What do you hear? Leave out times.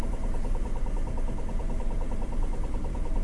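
Inside a city bus: the diesel engine and drivetrain running with a steady low rumble.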